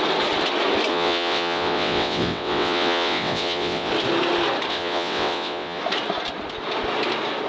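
Inside the cabin of a 1983 Audi Quattro Group B rally car at speed on gravel: a dense, steady hiss and rattle of gravel and stones pelting the underbody and wheel arches, full of sharp clicks, over the car's turbocharged five-cylinder engine.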